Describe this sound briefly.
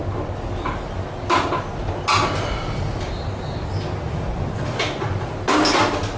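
Screwdriver and hands working in the sheet-metal wiring box of a ceiling-mounted electric garage heater: irregular clicks and knocks, about ten.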